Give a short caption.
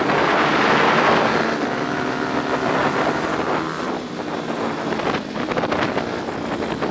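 Onboard sound of a 125 cc four-stroke racing motorcycle engine revving hard through the gears, its pitch climbing and dropping again and again with shifts and corners. Wind rushes over the microphone on the fastest stretches.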